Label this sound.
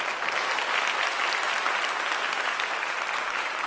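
applause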